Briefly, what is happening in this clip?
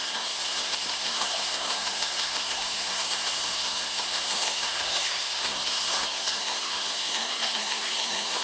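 Large sawmill band saw running and sawing through a log, a steady high hiss of the blade in the wood.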